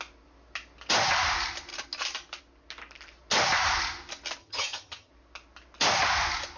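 Howa 1500 HCR bolt-action rifle in 6.5 Creedmoor fired three times, about two and a half seconds apart, each shot a sharp report with a short ringing tail. Between shots come quieter metallic clicks of the bolt being worked.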